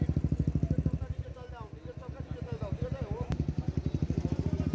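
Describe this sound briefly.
A motorcycle engine running close by with a fast, even beat.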